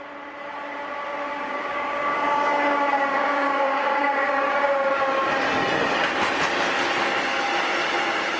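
Freight train passing close by: the approaching locomotive gives a growing, humming whine with several pitches that drops in pitch as it goes past, then the freight wagons follow with a loud rolling rumble and some clacks of wheels over rail joints.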